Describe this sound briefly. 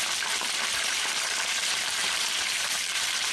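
Chicken halves deep-frying in a wok of hot oil: a steady, dense sizzling crackle as the skin fries crisp.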